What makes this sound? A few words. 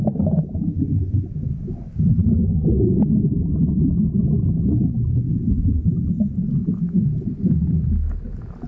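diver bubbles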